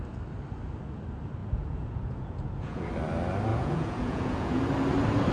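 Low rumble of vehicle noise. About halfway through it gives way to a louder engine-like hum that rises slowly in pitch, as of a vehicle or motor speeding up.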